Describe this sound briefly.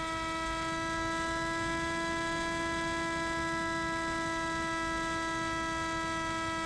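Onboard sound of a Spyhawk FPV model plane's electric motor and propeller in flight: a steady whine with wind rush.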